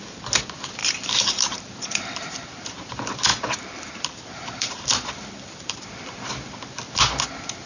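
Hands working with paper and card: sparse small clicks, taps and rustles as backing papers are picked off foam adhesive dimensionals with a pointed craft tool and die-cut paper flowers are pressed onto the card. A louder tap comes about six and a half seconds in.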